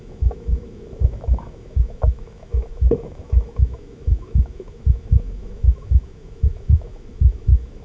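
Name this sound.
heartbeat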